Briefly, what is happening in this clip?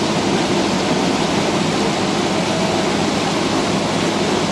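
Steady rushing and churning of water along a moving boat's hull and wake.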